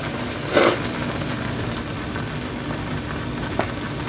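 Pot of water with instant ramen noodles boiling on a gas stove: a faint, steady bubbling hiss. A short louder rush of noise comes about a second in, and a faint click near the end.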